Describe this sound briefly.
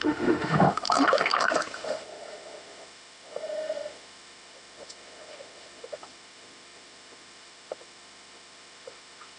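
Underwater gurgling and small bubbling noises, heard through the water around a swimming spearfisher's camera.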